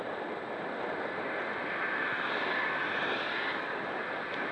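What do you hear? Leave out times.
Steady rushing noise of a bicycle ridden fast on a cycle path: wind on the bike-mounted camera and tyres on the tarmac, with traffic on the road alongside.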